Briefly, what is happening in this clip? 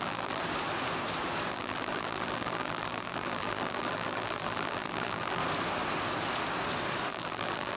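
Heavy rain falling steadily on dense trees and foliage, an even unbroken hiss with no let-up.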